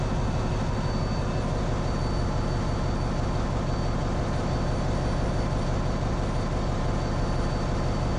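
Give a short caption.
Hyundai HiMSEN four-stroke diesel engines running in a ship's engine room: a loud, steady, dense mechanical din with a fast even pulsing low down and a faint steady high whine over it.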